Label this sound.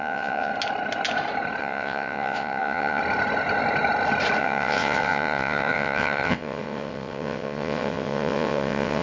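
propane burner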